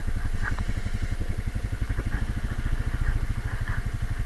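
Honda Rubicon 520 ATV's single-cylinder four-stroke engine running steadily at low revs with an even, pulsing beat.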